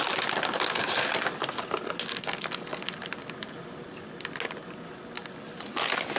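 Plastic crinkling and rustling as a bag of shredded cheese is handled and the cheese is sprinkled by gloved hands. The crinkling is dense for about two seconds, then dies down to scattered light ticks, with one brief louder rustle near the end.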